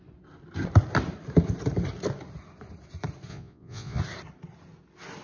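Cardboard parcel being opened by hand: a run of sharp, irregular knocks and scrapes from scissors and box flaps, then rustling as a hand digs into the shredded-paper packing near the end.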